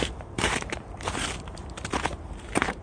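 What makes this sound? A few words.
footsteps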